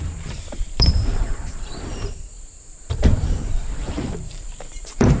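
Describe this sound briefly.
BMX bike riding ramps: tyres rolling on the ramp surface.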